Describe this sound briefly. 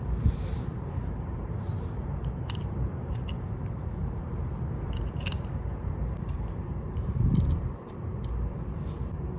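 Metal and plastic parts of a Black & Decker 4300 drill bit sharpener's chuck assembly handled and fitted together by hand, giving scattered light clicks and scrapes.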